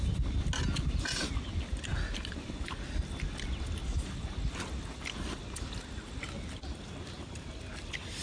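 Eating sounds of people eating rice and pork by hand off banana leaves: scattered chewing and smacking, with two sharper clicks about half a second in.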